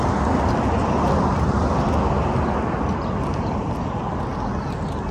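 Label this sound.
outdoor ambience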